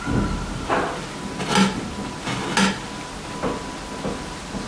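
Kitchen knife clicking and scraping against a glass cutting board as the seeds are scraped out of a split vanilla pod with the back of the blade: a few soft knocks, then two sharp clicks about a second apart.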